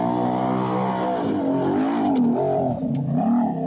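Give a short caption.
Side-by-side UTV engine revving under load on a steep dirt climb.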